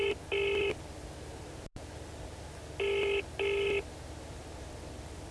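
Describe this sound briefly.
UK double-ring ringback tone on an outgoing call to a Scottish number.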